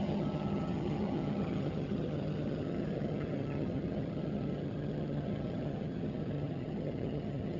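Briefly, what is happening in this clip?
Heavy diesel construction machinery running steadily.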